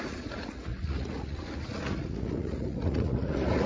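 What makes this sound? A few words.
wind noise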